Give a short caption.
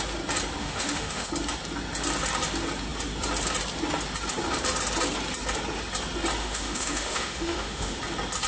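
Tube ice machine discharging: pieces of tube ice clattering down a stainless-steel chute into a plastic basin, over the steady low hum of the running machine.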